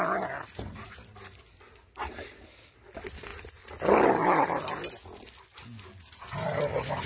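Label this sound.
dog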